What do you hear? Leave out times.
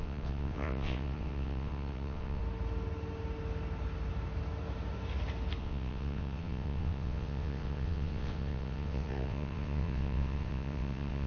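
Low steady rumble of vehicle engines running in the background, with scattered faint clicks and knocks.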